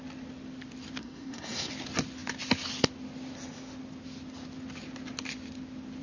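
Oracle cards being handled: a short cluster of soft clicks and rustles as one card is slid off to show the next, about two seconds in, with a few lighter touches later, over a faint steady hum.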